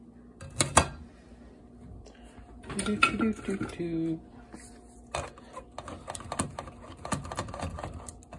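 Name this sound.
spatula and strainer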